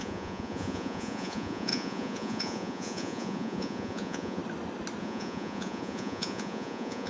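Metal spoon scraping sauce out of a small bowl and clinking against a glass bowl of chopped vegetables: a run of light clicks and scrapes, with two louder clinks about one and a half and two and a half seconds in, over a steady low hum.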